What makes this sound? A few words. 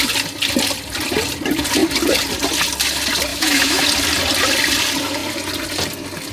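cassette toilet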